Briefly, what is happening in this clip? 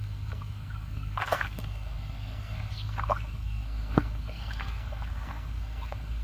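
Hands groping and sloshing through a shallow, muddy puddle.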